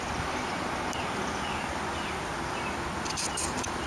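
Steady background hiss with scattered sharp clicks, then a quick run of crunching footsteps on debris about three seconds in.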